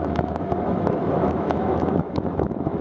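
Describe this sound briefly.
Wind noise over a bicycle-mounted camera's microphone, with the hiss of tyres on a wet road and frequent sharp ticks of raindrops striking the camera housing.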